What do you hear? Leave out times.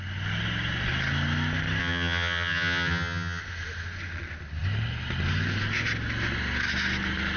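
Jeep Wrangler engine revving hard in three surges, its tyres spinning and slinging mud with a steady hiss as it struggles, bogged down in a deep mud hole. The revs drop back between surges.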